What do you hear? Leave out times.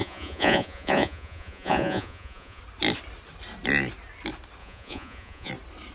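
Large White Yorkshire pig grunting.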